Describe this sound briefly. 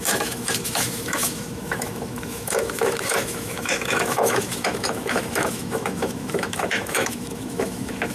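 Irregular metal clicks and taps as bolts, washers and copper ground-cable lugs are handled and fitted onto a car's rear suspension bushing plate.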